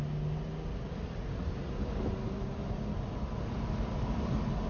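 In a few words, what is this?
car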